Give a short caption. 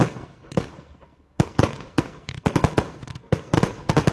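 Professional fireworks display: dense runs of rapid, sharp bangs from bursting shells.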